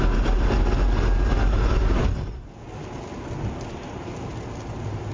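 Car cabin noise from a dashcam: steady engine and road rumble, which drops sharply about two seconds in to a quieter, steady low hum.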